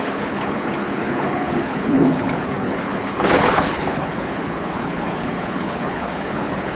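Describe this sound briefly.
Interior noise of a Volvo B10BLE single-deck bus under way: its rear-mounted diesel engine running.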